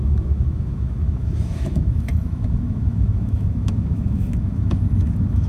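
Scissors snipping through a thick rubber bumper-lip strip, a few sharp cuts a second or so apart, over a steady low rumble.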